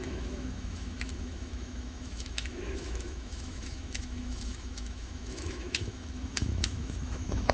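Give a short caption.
Budgie husking spray millet seeds with its beak: faint, irregular little clicks and cracks, a few of them sharper.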